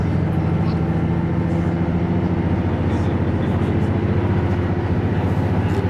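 Inside a KiHa 75 diesel railcar under way: a steady diesel engine drone, several low tones held level, over the rumble of the wheels on the rails.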